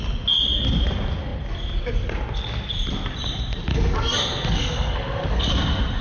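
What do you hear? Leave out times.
Family badminton rally in a large, echoing gym: repeated sharp racket hits on the shuttlecock, footsteps and short high sneaker squeaks on the wooden floor, with indistinct voices in the background.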